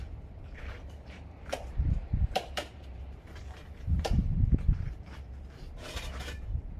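Snow shovel knocking and scraping on ice: a few sharp knocks around the middle and a short scrape near the end.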